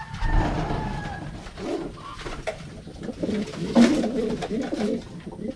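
Racing pigeons cooing in the loft, low repeated coos, with one sharp knock about three and a half seconds in.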